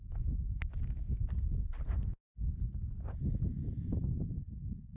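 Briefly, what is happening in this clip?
Wind buffeting the microphone in uneven gusts.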